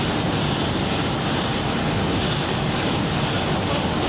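Steady mechanical noise of a valve bag packing line, with its motor-driven belt conveyors carrying filled bags.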